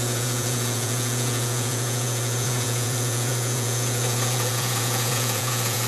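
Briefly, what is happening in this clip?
Bandsaw running with a steady hum while a hardwood stretcher is fed into the blade to cut the shoulders of a tenon.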